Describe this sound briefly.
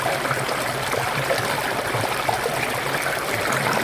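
Small forest waterfall splashing and trickling steadily.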